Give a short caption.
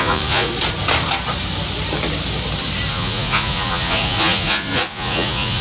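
Scallops, chicken, onions and vegetables sizzling steadily on a hot teppanyaki griddle, with sharp clacks of a metal spatula against the steel plate.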